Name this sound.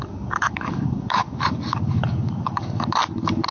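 clicks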